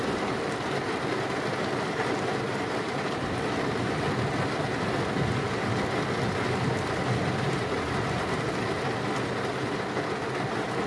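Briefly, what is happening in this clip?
Heavy rain falling steadily, with thunder rumbling low underneath.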